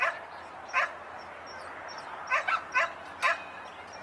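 A dog barking in short, sharp barks, six of them, with three in quick succession just past halfway.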